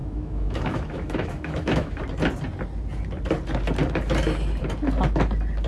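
Rapid, irregular plastic clicks and knocks as a pedestal fan and the plastic storage box it stands on are handled and jostled, over a low steady hum.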